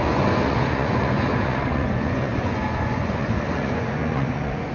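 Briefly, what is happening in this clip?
Steady low rumble of road traffic.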